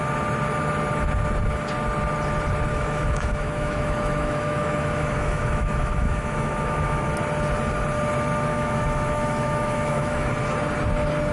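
Steady drone of drilling-rig machinery during a well test: a low rumble under several constant whining tones, with one sharp click about three seconds in.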